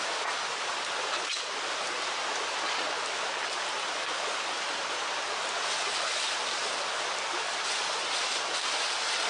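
Steady rushing of river water, with one sharp click about one and a half seconds in and scattered soft ticks and crackles in the second half.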